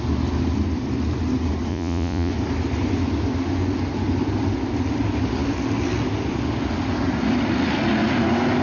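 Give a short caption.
A field of 305 winged sprint cars with 305-cubic-inch V8 engines running together around the track. The loud engine noise is continuous, and its pitch rises and falls as cars pass.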